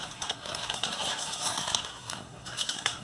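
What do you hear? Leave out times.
Plastic snack packaging being handled: irregular crinkling and crackling with small clicks.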